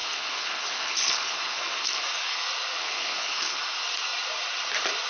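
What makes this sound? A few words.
drill press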